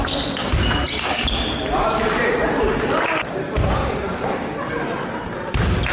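Table tennis balls clicking off bats and tables, with a few heavier low thuds, echoing in a large sports hall over the chatter of people in the background.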